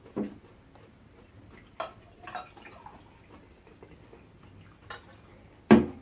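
Table sounds of eating: a few scattered clicks and taps of metal cutlery against the dishes, with one sharper knock near the end, and water being poured into a drinking glass from a pitcher.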